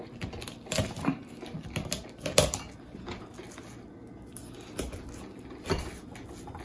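Kitchen knife cutting the head off a whole red snapper on a plastic cutting board: irregular short clicks and knocks as the blade works through the fish behind the head.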